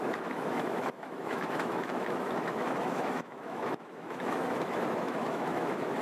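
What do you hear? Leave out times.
Diesel freight train passing close by, its locomotives and wheels on the rails making a steady rumble, broken by several brief sudden drops in level.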